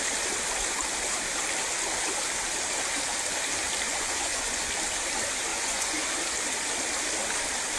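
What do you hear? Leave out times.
Shallow creek water running steadily over stones.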